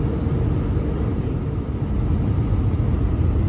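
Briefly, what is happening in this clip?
Steady low rumble of an Airbus A319-100's engines and airflow, heard inside the cabin from a window seat over the wing during descent on approach.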